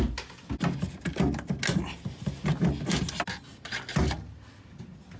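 A combi boiler's flue elbow being worked loose and pulled off the boiler and the straight flue length: a busy run of knocks, scrapes and rattles, with the loudest knocks about a second and a half and four seconds in.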